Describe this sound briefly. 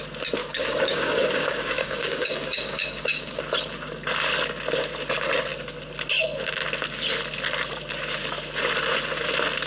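African elephants drinking at a waterhole: trunks dipping, splashing and dripping.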